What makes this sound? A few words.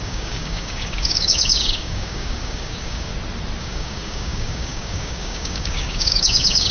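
songbird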